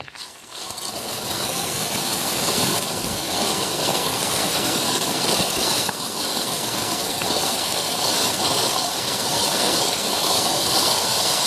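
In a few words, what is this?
firework fountain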